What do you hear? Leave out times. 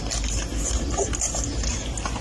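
Nine-day-old puppies nursing at their mother: a run of wet suckling clicks and smacks.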